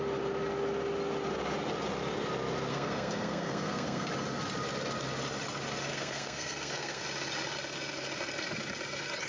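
Tractor diesel engine running steadily under load while pulling a seed drill during sowing. About two and a half seconds in, the steady hum gives way to a rougher, noisier rumble.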